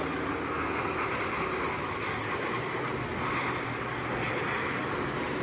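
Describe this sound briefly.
Several school bus engines running together as the buses race around a figure-8 track: a loud, steady drone of engines and track noise.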